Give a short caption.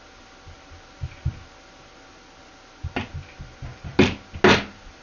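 A hammer driving nails through the edge of a beaver hide into a wooden stretching board.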